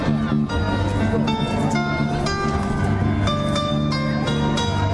devinska nova ves, vinobranie
atmosphere at the wine harvesting feast in devinska nova ves